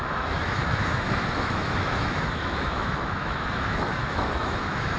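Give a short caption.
Electric motor and propeller of a small RC FPV plane, heard from its onboard keychain camera, with wind rushing over the microphone: a steady noisy wash with a faint whine that drifts in pitch as the throttle changes.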